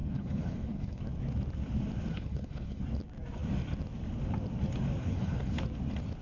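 Electric commuter train running at speed, heard from inside the carriage: a steady low rumble of wheels on rails, with a few faint clicks.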